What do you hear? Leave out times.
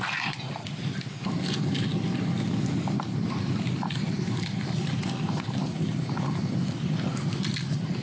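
Folding knife cutting crisp green peppers on a wooden cutting board: short crunchy cuts and clicks of the blade on the board.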